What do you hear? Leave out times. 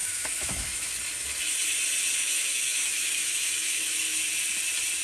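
BMX rear wheels with planetary-clutch freecoaster hubs spinning freely, their clutch mechanisms making a steady, fine, high freewheel buzz.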